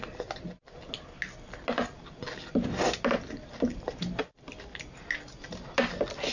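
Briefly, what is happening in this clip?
Utensils clinking and scraping against dishes while eating noodles: irregular clusters of short, sharp knocks with pauses between.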